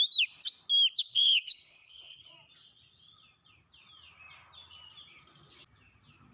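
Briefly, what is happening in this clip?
Oriental magpie-robin (kacer) singing.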